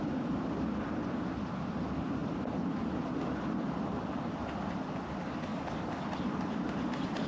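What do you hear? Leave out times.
Steady quiet outdoor background noise.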